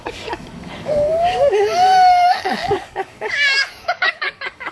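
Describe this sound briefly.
A young girl laughing hard in repeated bursts.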